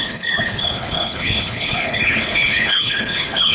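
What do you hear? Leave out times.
Insects trilling steadily.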